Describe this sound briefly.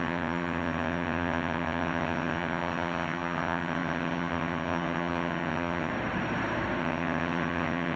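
Boeing Jetfoil 929-115 hydrofoil ferry's gas turbines and water jets running steadily: a loud, even jet-like rush with a steady hum and a thin high whine, like an aircraft engine.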